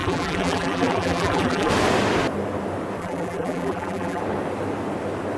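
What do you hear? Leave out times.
Electric arc furnace melting steel: a loud, irregular crackling roar.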